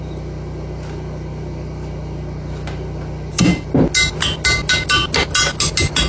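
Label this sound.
metal parts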